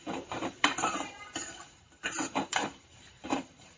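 A spatula scraping and knocking against a steel kadai as onions frying in oil are stirred, in irregular strokes.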